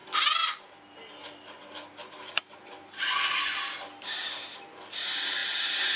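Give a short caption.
Small geared DC motors of a remote-controlled robot arm and gripper whirring in bursts as they are switched on and off.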